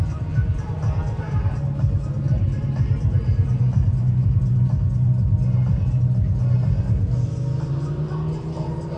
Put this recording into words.
british motorcycle grand prix 2022 ... moto three free practice three ... bridge on wellington straight ... dpa 4060s clipped to bag to zoom h5 ... plus disco ...